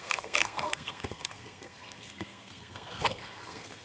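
Soft rustling and scattered clicks as the leaves of pepper plants brush against a handheld camera, with camera handling noise. The clicks are busiest in the first second and a half, with one sharper click about three seconds in.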